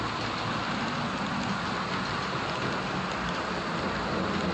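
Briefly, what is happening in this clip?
Model train running through a station.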